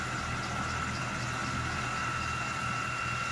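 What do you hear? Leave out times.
Turbine helicopter running on the ground with its rotor turning: a loud, steady high turbine whine over a low rumble.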